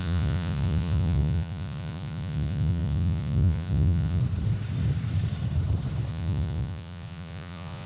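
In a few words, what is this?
helicopter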